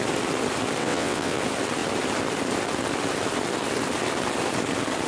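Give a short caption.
Heavy rain falling steadily on an umbrella held overhead and on the dense foliage around it.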